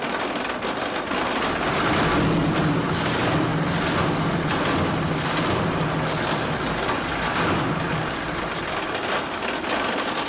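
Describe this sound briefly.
A Type 69-II tank's 38.8-litre V12 diesel engine running loud in its open engine bay, on its first start after 29 years.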